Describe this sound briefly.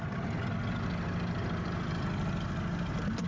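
Small outboard motor running as an inflatable dinghy moves over the water.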